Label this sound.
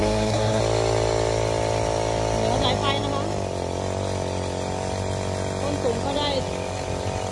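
spray pump engine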